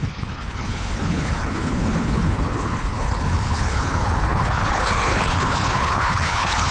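Wind buffeting the action camera's microphone, with road traffic passing and its tyre noise swelling in the second half.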